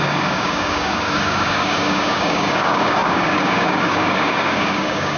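Steady rushing hiss of the show's high-pressure water jets spraying up the mist projection screen, with a faint low hum beneath it.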